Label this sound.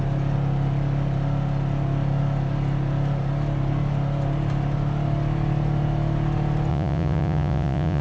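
UTV engine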